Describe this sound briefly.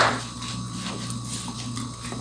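A black Labrador chewing a treat, in a few short noisy crunches.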